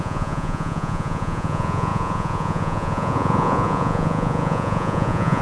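Motorcycle engine running steadily at low speed, heard from the rider's seat.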